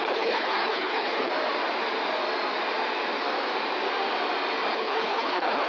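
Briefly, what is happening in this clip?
Battery-powered ride-on toy quad bike driving across a tiled floor: a steady whirring of its electric motor and gearbox with the rolling of its plastic wheels, mixed with the din of a large indoor hall.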